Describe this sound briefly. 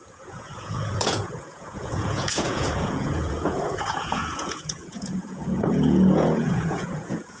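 Metal spoon clinking against a dish, with a few sharp clicks.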